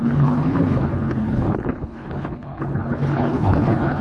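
Offshore racing powerboat engines running at speed across the water, a steady low droning hum that dips briefly about halfway through, with wind on the microphone.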